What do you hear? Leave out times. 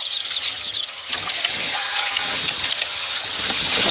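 Woodland outdoor sound.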